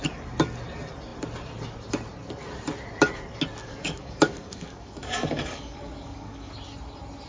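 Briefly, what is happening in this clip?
A metal fork clinking and scraping against a ceramic bowl while it mashes crumbly queso fresco, irregular light taps with a few louder knocks.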